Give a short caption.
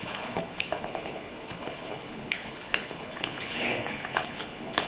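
A square of coloured origami paper being folded and creased by hand: faint, irregular crinkles and sharp little crackles of the paper as the folds are pressed down.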